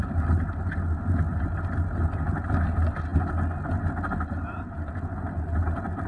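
Off-road vehicle's engine running at a steady low drone while driving slowly over a rocky dirt trail.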